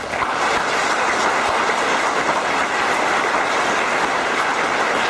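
An assembly audience in a school auditorium applauding: many hands clapping, breaking out right at the start and holding steady and loud.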